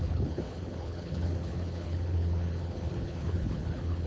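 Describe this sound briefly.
Motorboat engine running at a steady low drone under way.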